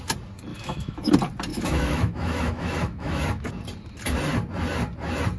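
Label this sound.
car starter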